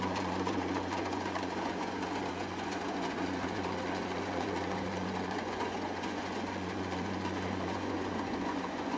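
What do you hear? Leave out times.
Kubota combine harvester's diesel engine running steadily while working.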